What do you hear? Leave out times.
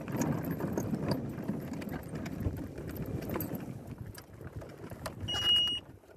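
Steady rumbling noise of riding over a rough track, a mix of wind on the microphone and wheels.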